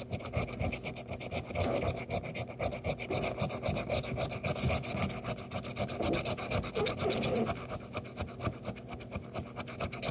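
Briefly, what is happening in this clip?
A coin scratching the latex coating off a paper lottery scratch-off ticket, in runs of rapid back-and-forth strokes with brief pauses between them.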